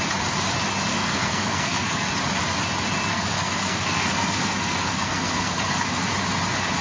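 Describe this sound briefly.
Crown Sumo rice combine harvester's diesel engine running steadily while it travels on its tracks, with its warning alarm beeping at an even pace.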